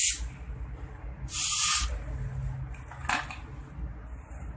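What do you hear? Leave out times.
Dental air syringe blowing short bursts of air into the mouth.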